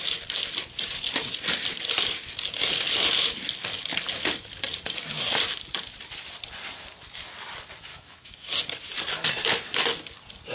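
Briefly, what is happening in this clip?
Black corrugated perforated plastic drain pipe being handled and fed into a trench. The ribbed pipe crinkles and scrapes against the concrete and soil in irregular bursts.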